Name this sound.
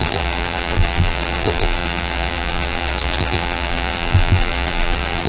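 computer mouse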